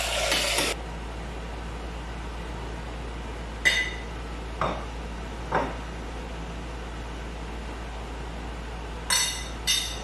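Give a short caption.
Metal pots, a pot lid and serving utensils clattering and clinking in kitchen handling.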